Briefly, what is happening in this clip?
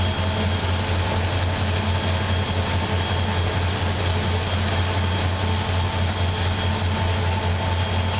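EMD SD40-2 diesel-electric locomotive's 16-cylinder two-stroke engine running steadily under power at cruising speed, a continuous low drone. It is heard from a vehicle driving alongside, so road and wind noise from that vehicle is mixed in.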